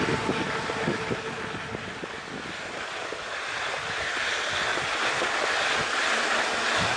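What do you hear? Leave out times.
Städeli surface ski lift heard from a rider.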